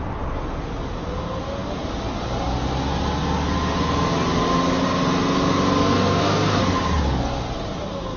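Subaru Impreza hatchback 2.0i-S's 2.0-litre flat-four (boxer) engine revved with no load, heard at the exhaust: it climbs slowly from idle, is held up for a couple of seconds, then drops back toward idle near the end.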